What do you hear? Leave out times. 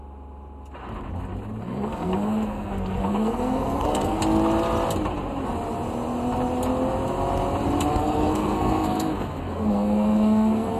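Inside a 1991 BMW 318is E30 rally car fitted with a 2.5-litre BMW M50 straight-six, driven hard on a gravel stage.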